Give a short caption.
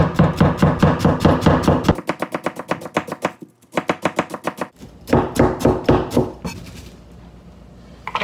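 Kitchen knife slicing cabbage into fine julienne strips on a plastic cutting board.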